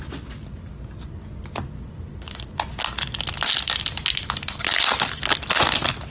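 Plastic wrapper of a Donruss Optic football card pack crinkling and tearing as it is ripped open by hand, starting about two and a half seconds in after a few faint clicks, loudest near the end.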